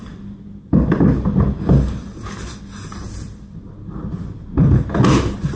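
Plastic knocks and clicks of a Camarelo Baleo Shine pram carrycot being set down and locked onto its stroller frame about half a second in, followed by rustling handling and a sharp snap of the fittings about four and a half seconds in, the loudest sound.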